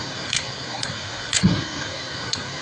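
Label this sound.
computer keyboard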